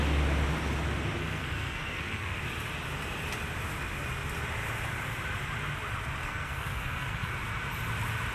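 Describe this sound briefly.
Steady roadside traffic noise.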